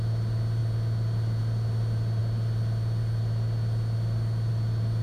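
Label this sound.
light aircraft engine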